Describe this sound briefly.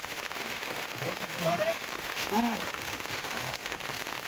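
Steady rain falling, an even hiss throughout.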